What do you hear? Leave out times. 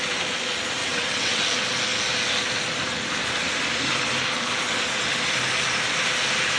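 Model train running on sectional track: a steady whir from the locomotive and the rolling rattle of a long string of coal hopper cars.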